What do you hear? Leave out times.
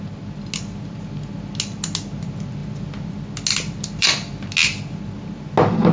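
Crimping pliers clicking as a terminal is crimped onto a wire: several sharp clicks.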